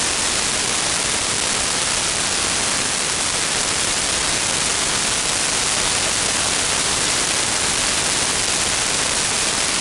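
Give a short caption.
Steady, loud hiss of rushing air on a small camera microphone mounted under the wing of an RC model plane in flight, with no distinct motor tone.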